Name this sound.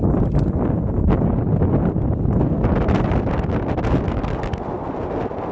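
wind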